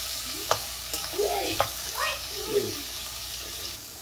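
Diced carrots, potatoes and sweet peppers sizzling in hot curry oil in a pot as a metal ladle stirs them, with two sharp clinks of the ladle against the pot, about a half and one and a half seconds in.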